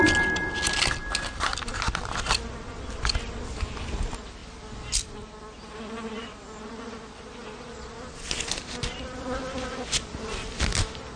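An insect buzzing, its pitch wavering, clearest in the second half. Scattered sharp clicks and rustles of handling run through it, the loudest click about four and a half seconds in.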